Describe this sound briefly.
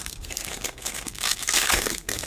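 Upper Deck hockey card pack wrappers being torn open and crinkled by hand close to the microphone, in an irregular run of crackles and rips.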